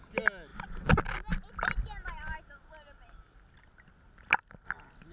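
A girl's excited high-pitched cries and yelps in quick succession over splashing surf during the first half, then the water sloshing more quietly, broken by a single sharp knock a little before the end.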